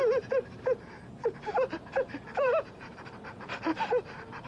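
A man panting and whimpering in fright: short, high, wavering cries and gasps in quick succession, a few a second.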